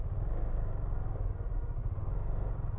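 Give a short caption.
A vehicle engine running steadily with a low rumble while driving over a rough, broken mountain road.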